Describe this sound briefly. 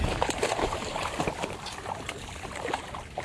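A hooked fish splashing and thrashing at the water's surface beside a kayak as it is reeled in and swung aboard: irregular splashes and sloshing water.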